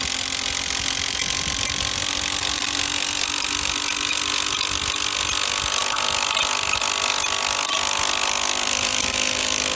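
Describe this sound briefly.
Kobalt 24-volt cordless drill driving a long timber screw into pine.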